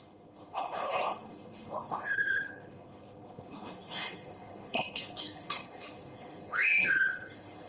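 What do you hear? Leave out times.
African grey parrot whistling and calling: a long series of separate short whistles and calls, many sliding up or down in pitch, with quick runs of short repeated notes, over a steady low hum.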